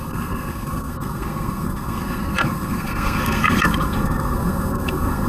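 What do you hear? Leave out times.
A bow being shot.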